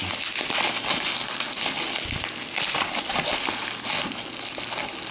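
Bubble wrap packaging crinkling and crackling as it is handled and pulled off a small taped cardboard box, with many small scattered clicks.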